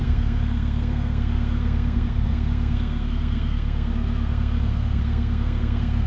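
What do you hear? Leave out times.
Kubota KX40 compact excavator's diesel engine running steadily under load as its forks lift a pair of roof trusses.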